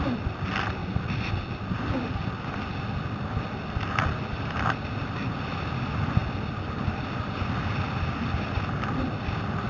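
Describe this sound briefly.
Jet ski engine running under way over choppy water, with a few sharp knocks.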